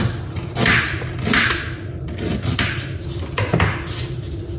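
Kitchen knife cutting fresh ginger root on a chopping board: a handful of sharp, irregularly spaced knocks, the loudest about one and one and a half seconds in.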